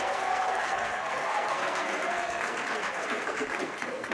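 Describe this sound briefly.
Audience applauding, with voices shouting over the clapping.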